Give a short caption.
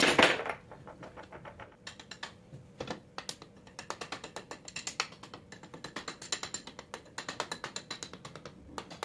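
Reassembly of a 24-volt alternator.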